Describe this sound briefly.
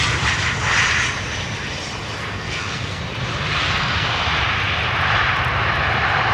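Boeing 737 airliner's jet engines during approach, touchdown and landing roll.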